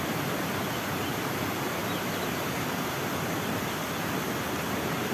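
Steady rushing of flowing stream water, an even hiss with no breaks.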